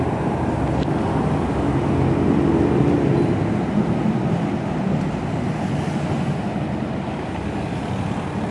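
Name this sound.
tram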